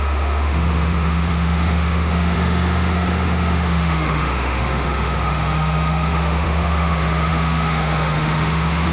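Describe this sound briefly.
Crawler bulldozer's diesel engine running hard while the blade cuts and pushes soil. Its note drops and picks up again several times as the load changes.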